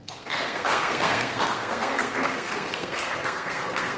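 Audience applauding: a dense patter of many hands clapping that swells within the first second, then holds steady and eases slightly near the end.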